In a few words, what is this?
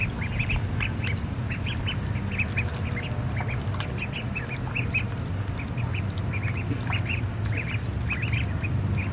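duck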